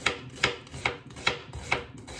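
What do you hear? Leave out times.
Santoku knife chopping an onion on a wooden cutting board.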